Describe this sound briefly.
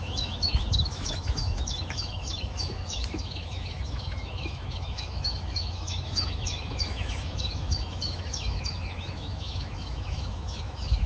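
Woodland birdsong.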